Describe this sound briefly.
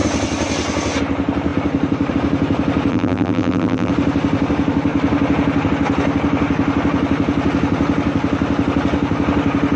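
Engine-driven circular sawmill running steadily, its large circular blade ripping a waru log lengthwise.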